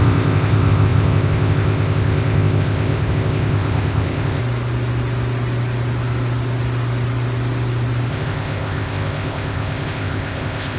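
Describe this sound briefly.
Steady low hum with an even hiss over it, unchanging throughout, from powered-up shop machinery.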